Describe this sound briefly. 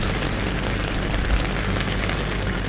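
Mussels, clams and cherry tomatoes sizzling steadily in an oiled frying pan on the heat, a continuous fine crackling hiss.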